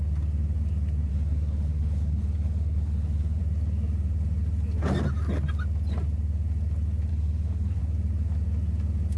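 AWD minivan's engine idling steadily, a constant low drone heard from inside the cabin.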